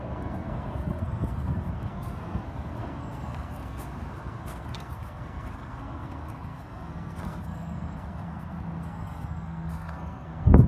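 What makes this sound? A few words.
wind noise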